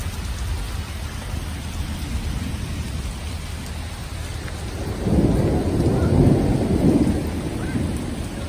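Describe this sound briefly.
Steady rain falling through trees.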